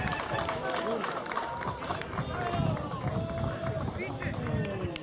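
Several people's voices calling and talking over one another across an open football pitch.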